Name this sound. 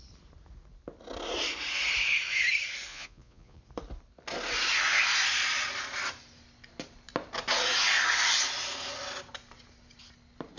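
wood scraper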